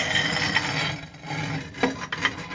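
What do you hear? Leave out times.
A metal baking tin hooked with a long iron rod and dragged across the hearth of a Russian stove: a rough scraping of metal on the oven floor.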